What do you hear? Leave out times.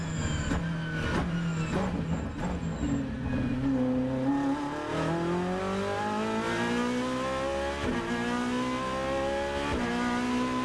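Ferrari 458 GT3's V8 engine heard from inside the cabin, running hard.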